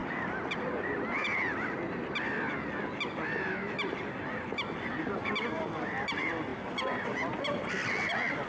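Waterfowl on a pond honking, a string of short calls that rise and fall, loudest about one and a half seconds in and again near the end. Through them runs a sharp tick a little more than once a second.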